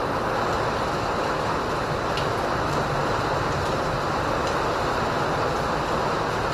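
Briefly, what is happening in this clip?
Rain falling steadily: an even, unbroken hiss that holds the same level throughout.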